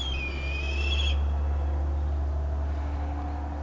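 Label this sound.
bird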